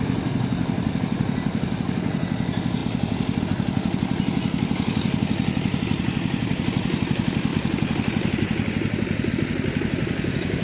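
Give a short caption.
Steady hum of motorcycle and motorcycle-tricycle engines in street traffic.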